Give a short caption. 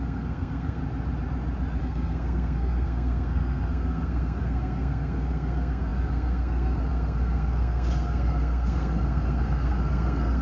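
Diesel-electric locomotive engine idling: a steady deep hum with a steady high whine above it, growing slowly louder.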